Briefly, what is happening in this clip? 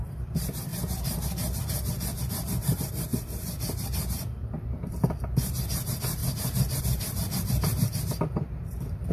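Brass wire brush scrubbing a metal coin in quick back-and-forth strokes, stopping briefly a few times, to clean off dirt and corrosion.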